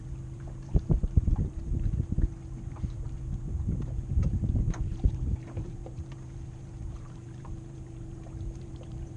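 Uneven low knocks and rumbling of wind and handling on the microphone, loudest in the first half, while a largemouth bass is held up and released over the side of a small boat. Under it runs a steady low hum that cuts off abruptly near the end.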